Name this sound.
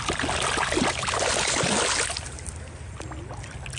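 splashing water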